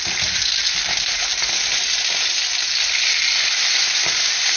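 Salmon fillets sizzling steadily in hot oil in a nonstick frying pan as they brown, with a few light taps of a slotted spatula as one fillet is turned.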